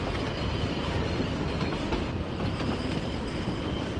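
Narrow-gauge passenger carriages rolling past close by at steady speed, their steel wheels rumbling and clicking over the rails.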